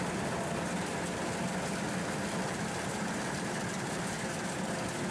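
Kubota DC-108X combine harvester's diesel engine and machinery running steadily at working speed as it cuts rice.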